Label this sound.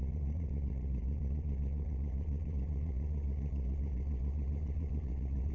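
car engine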